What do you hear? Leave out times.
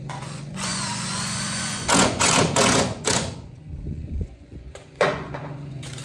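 Power drill driving screws into timber through an OSB packing pad: a short run with a rising whine, a few loud bursts, a sharp click.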